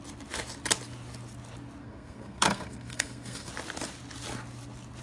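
Scissors snipping through a plastic courier mailer, then the thin plastic crinkling as the bag is pulled open, with scattered light clicks and one louder snap near the middle.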